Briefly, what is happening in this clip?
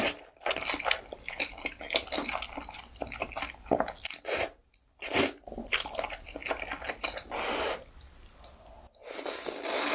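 Close-miked eating of instant noodles: several long, loud noodle slurps, with wet chewing and mouth smacks between them.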